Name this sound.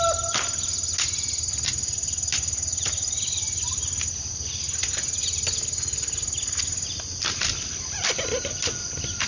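rooster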